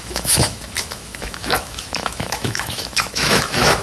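A French bulldog crunching and chewing a small crunchy snack, a run of irregular, crackling crunches.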